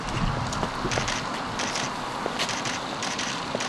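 Footsteps on stone paving: irregular taps and light scuffs, with brief rustling clicks among them.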